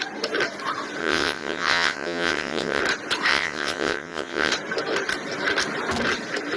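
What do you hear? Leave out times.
A person chewing something hard and crunchy close to the microphone: dense, irregular crunching and crackling.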